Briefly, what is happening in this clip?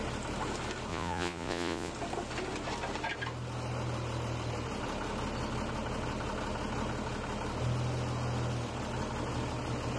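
Engine of the truck-mounted HIAB crane's hydraulic system running steadily as the clamshell grab is worked, with a deeper low hum switching in and out several times.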